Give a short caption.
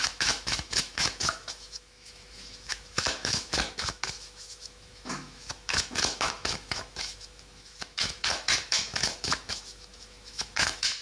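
A tarot deck being shuffled by hand.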